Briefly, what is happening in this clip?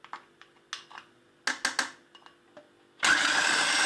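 A few sharp knocks and clatters against a plastic food processor bowl as butter is spooned onto Oreo cookies.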